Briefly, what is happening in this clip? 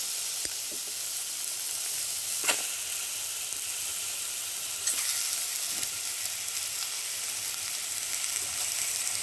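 Chicken pieces sizzling in a hot stainless steel pot as they are first heated, a steady hiss.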